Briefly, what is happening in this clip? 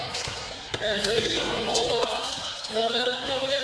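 Live game sound in a gymnasium: a basketball bouncing on the hardwood court amid voices from players and spectators, carrying through the large hall.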